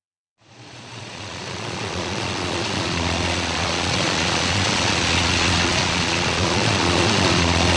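Fountain water splashing, a steady rushing hiss that fades in about half a second in and grows over the next two seconds.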